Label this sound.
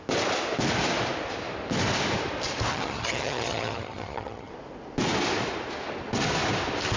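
fireworks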